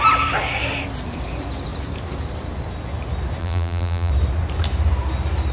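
Rural outdoor ambience: a faint, steady, high insect drone throughout. There is a brief rising pitched call right at the start, a low rumble in the second half, and a single click about four and a half seconds in.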